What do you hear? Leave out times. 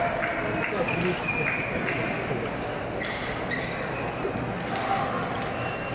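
Shoes squeaking on the badminton court floor and sharp racket hits on the shuttlecock, many short high squeaks and clicks, over the chatter of a crowded sports hall.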